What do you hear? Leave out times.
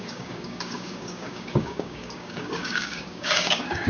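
Swallowing gulps while drinking water from an insulated steel water bottle, with scattered small clicks and soft knocks.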